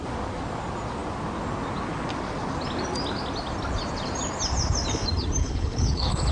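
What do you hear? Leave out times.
Small birds singing short, high trilling phrases on and off over a steady outdoor background noise.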